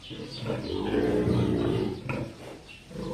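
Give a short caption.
Several sows grunting and calling, short pitched calls following one another with barely a pause.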